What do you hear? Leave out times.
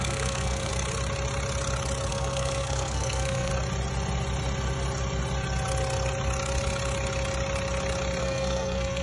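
Tractor engine running steadily while driving a PTO dynamometer for a power test, a continuous low rumble.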